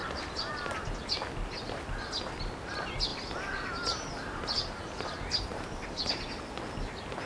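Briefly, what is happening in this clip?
Birds chirping: a dense stream of quick, high chirps throughout.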